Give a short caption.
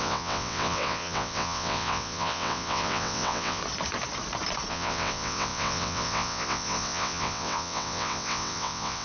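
Hooves of several horses clip-clopping in an irregular patter as riders pass, over the steady drone of a periodical cicada chorus.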